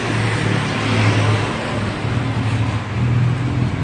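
Street traffic: engines of motor vehicles passing on the road alongside, a steady hum that swells about a second in and again near the end.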